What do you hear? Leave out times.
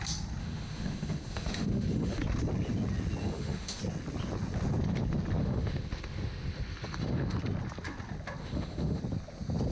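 Mountain bike ridden down a dirt singletrack: a steady rumble of wind buffeting the microphone, broken by frequent irregular knocks and rattles from the bike as it bumps over the trail.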